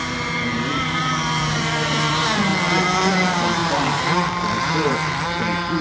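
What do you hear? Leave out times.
Several radio-controlled racing boats running at speed, their motors making a steady pitched whine.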